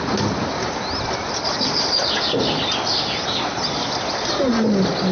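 Small birds twittering, with a dove cooing near the end. A short sharp knock just after the start is the loudest sound.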